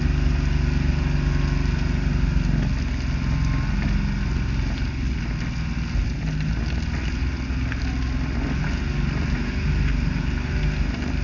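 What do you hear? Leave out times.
Toyota HJ61 Land Cruiser's 12H-T turbodiesel straight-six working the truck slowly through mud.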